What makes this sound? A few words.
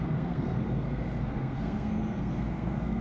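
rumble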